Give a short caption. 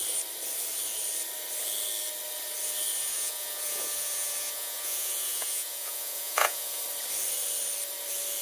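1x42 belt grinder with a 120-grit Cubitron belt grinding the steel edge of a hatchet: a motor hum under a rushing grinding hiss that swells and eases as the blade meets the belt.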